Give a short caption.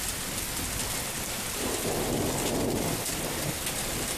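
Steady rain falling.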